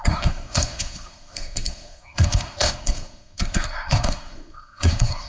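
Typing on a computer keyboard: about fifteen irregular keystrokes, some in quick pairs, as a short phrase is typed.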